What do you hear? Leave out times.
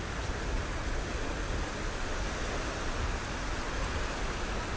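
Black Sea surf washing onto the beach: a steady rushing noise with no breaks.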